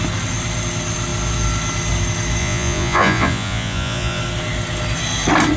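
Boom truck's engine and hydraulics running steadily while its pallet fork is drawn out from under a bundle of wooden I-joists, with two short scraping knocks of the fork against the load, about three and five seconds in.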